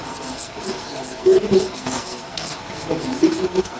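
Marker pen writing on a whiteboard: a series of short, faint squeaks and scratches, one per stroke.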